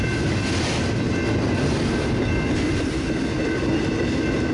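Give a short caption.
Circus train's loaded flatcars rolling steadily past close by, wheels clicking over the rail joints, with a faint high wheel squeal that comes and goes.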